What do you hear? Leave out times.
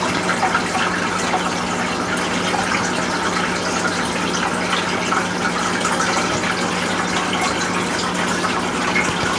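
Aquarium filter running: a steady trickle and splash of water with a constant hum underneath.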